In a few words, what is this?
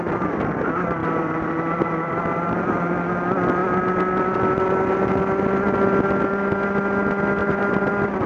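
kart engine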